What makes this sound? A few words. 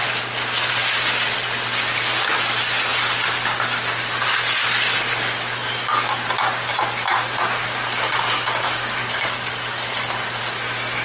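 oil filler cap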